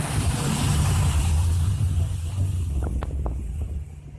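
Pontoon boat's motor running steadily under way, a low drone under wind buffeting the microphone, with a few light clicks about three seconds in.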